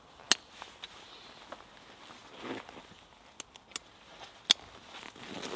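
Hands handling a rolled wool blanket strapped to a backpack: soft rustling of the wool and pack, with a few sharp clicks from the leather straps and metal buckles.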